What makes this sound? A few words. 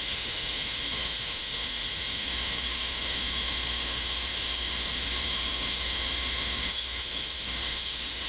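belt grinder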